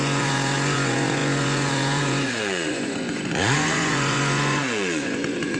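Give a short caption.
Two-stroke chainsaw running at high revs.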